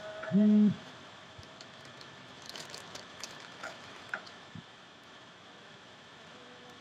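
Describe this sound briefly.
A clear plastic zip-lock bag crinkling and clicking while hands pick small bones out of it and set them down on bubble wrap.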